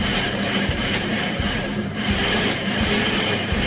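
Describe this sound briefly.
Electric countertop blender running, blending an avocado shake.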